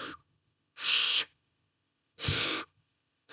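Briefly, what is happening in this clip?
Barn owlets giving harsh, hissing 'snoring' calls, the begging call of barn owl chicks.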